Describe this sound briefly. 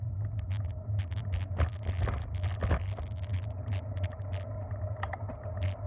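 Bicycle rolling along a paved road: a steady low rumble of wind and road noise on the microphone, with frequent small clicks and rattles over bumps in the pavement.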